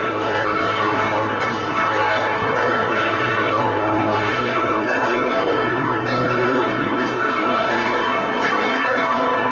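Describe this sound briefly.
Five large bronze church bells ringing together in a partial peal, cast by Pfundner in 1961 and tuned to A, B, C-sharp, E and the A an octave above, the largest weighing about 3.1 tonnes. Strokes overlap without a break over a sustained low tone.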